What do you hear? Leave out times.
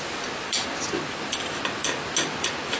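Chopsticks clicking and tapping against a small glass jar and dishes in an irregular run of sharp clicks.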